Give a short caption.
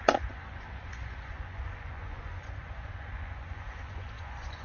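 A hooked carp being played at the surface and netted close in: faint splashing ticks from the water over a steady low rumble.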